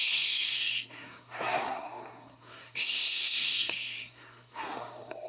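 A person breathing heavily close to the microphone: loud hissing breaths about every three seconds with softer ones between, over a steady low hum.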